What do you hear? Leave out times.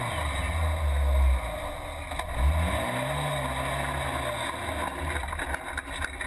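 Race car engine heard from inside the cockpit, running hard under load.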